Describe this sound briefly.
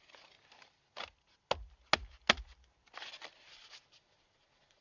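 Hands slapping and patting flatbread dough flat on aluminium foil over a log.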